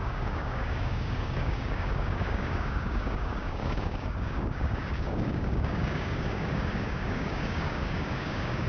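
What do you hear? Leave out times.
Loud, steady wind rush over a helmet-mounted camera microphone on a motorcycle moving at road speed.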